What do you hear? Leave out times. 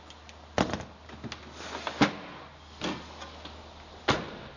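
A BMW X5's tailgate being shut amid clunks and knocks of handling around the cargo area.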